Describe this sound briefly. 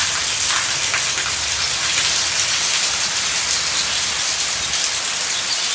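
Steady rain falling on corrugated metal roofing and wet concrete, with many separate drop hits.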